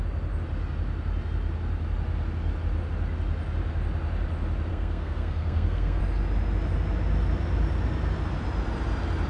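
Steady low rumble of a train's diesel locomotives, slowly growing louder as they approach.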